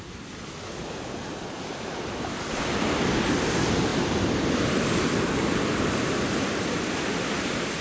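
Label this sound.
ocean waves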